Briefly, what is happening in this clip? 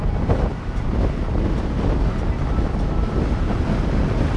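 Wind buffeting the microphone of a camera mounted on the outside of a moving car: a loud, steady rush with heavy low rumble.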